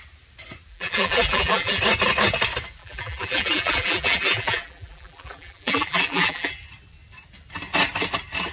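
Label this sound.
hand saw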